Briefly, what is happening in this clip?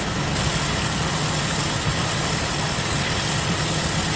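Yanmar YH6115 rice combine harvester's diesel engine and threshing gear running steadily under load as it cuts rice.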